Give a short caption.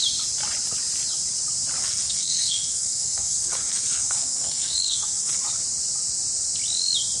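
A steady, high-pitched chorus of insects buzzing.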